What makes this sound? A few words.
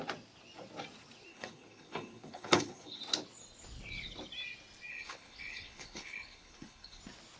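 bird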